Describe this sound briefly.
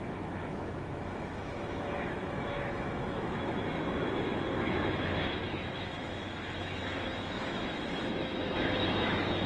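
Boeing 777F freighter's GE90 jet engines on a landing approach and rollout.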